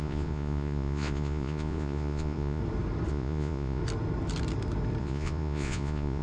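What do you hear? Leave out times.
Airbus A220 cabin noise in flight: the steady drone of its Pratt & Whitney PW1500G geared turbofan engines and rushing air, heard inside the cabin, with a steady mid-pitched whine over it. Scattered sharp clicks come through in two clusters.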